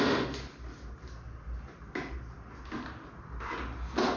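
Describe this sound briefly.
Hard plastic parts of an Arno Ultra Silence Force 40 cm table fan knocking and clicking as they are handled and fitted together.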